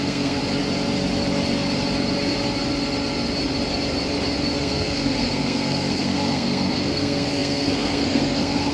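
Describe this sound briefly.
A 20 HP blower-type pulverizer and its electric drive motor running steadily while grinding rice husk into powder: a continuous mechanical drone with a steady hum.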